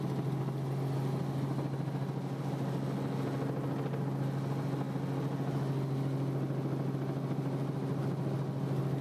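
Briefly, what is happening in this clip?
Helicopter rotor and engine noise heard inside the cabin during the approach to landing: a loud, steady drone with a strong low hum that holds unchanged throughout.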